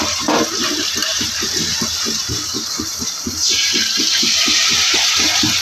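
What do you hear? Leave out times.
Malpua batter ladled into hot oil in a frying pan, sizzling loudly.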